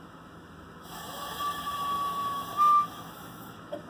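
A small toy flute blown by someone who can't really play it. About a second in, one breathy held note sounds for about two seconds, stepping up slightly in pitch just before it stops.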